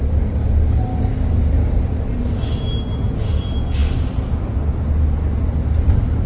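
Street traffic rumbling steadily, with a brief high-pitched squeal heard twice about two and a half to three and a half seconds in.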